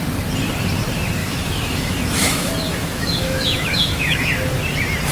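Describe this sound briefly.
Small birds giving short chirping calls now and then over a low, steady outdoor background noise.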